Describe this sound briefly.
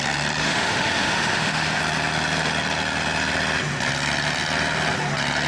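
Diesel engines of two tractors chained back to back in a tug-of-war pull, running steadily under heavy load.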